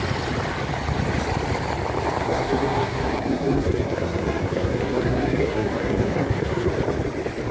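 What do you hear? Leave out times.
Sea surf washing against rocks, a steady rush that swells and eases slightly.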